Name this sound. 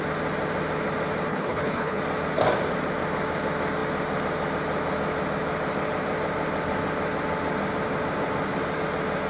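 train horn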